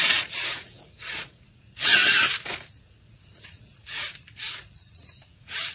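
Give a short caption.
RC rock-crawler truck clambering over a pile of dry branches and twigs, its tyres scrabbling on bark and crackling through the twigs in irregular short bursts, with quieter pauses between.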